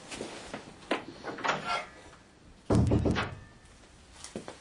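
A heavy thump about three seconds in with a short rattle after it, among lighter knocks and clicks.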